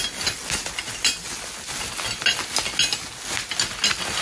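Bubble wrap rustling and crackling as the steel pole sections of a target stand are pulled out of it, with light metallic clinks of the poles knocking together.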